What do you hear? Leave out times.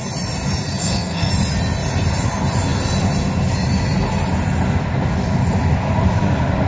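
Freight train's boxcars rolling past, a steady low rumble of wheels on the rails.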